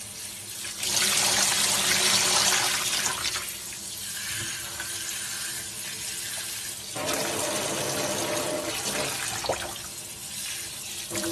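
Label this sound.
bathtub faucet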